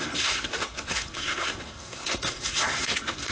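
Scissors snipping through stiff, gesso-coated paper netting: a string of irregular short snips and crackles of the stiffened paper.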